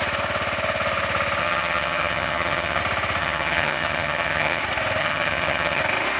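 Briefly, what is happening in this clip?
BMW G650GS Sertao's single-cylinder engine being started through its stock silencer.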